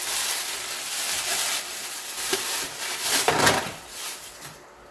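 Gift packaging rustling and crinkling as it is unpacked by hand, with a louder rustle about three and a half seconds in, then quieter near the end.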